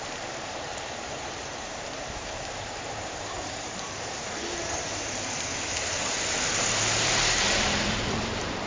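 A vehicle passes unseen, its noise and low hum swelling to a peak about seven and a half seconds in and then fading, over a steady background hiss.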